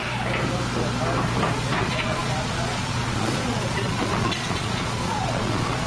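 Steady workshop hiss over a low electrical hum, with faint indistinct voices and a few light taps as aluminium platform sections are fitted and pinned together.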